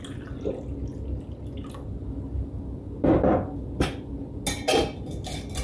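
Milk poured faintly into a metal measuring cup, then, a little past halfway, two loud knocks close together followed by a few lighter clinks of kitchenware.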